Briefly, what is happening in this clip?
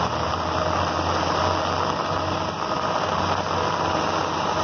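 Steady hiss of rain over a low engine rumble.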